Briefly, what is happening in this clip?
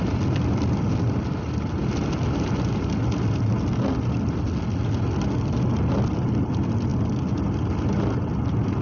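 Steady road and engine noise of a car driving on a wet highway, heard from inside the cabin, with rain on the windscreen.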